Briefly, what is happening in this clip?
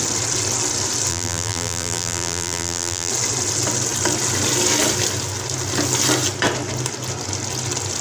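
Minced meat sizzling steadily as it fries in oil and ghee in an aluminium pressure cooker pot, being browned (bhuna).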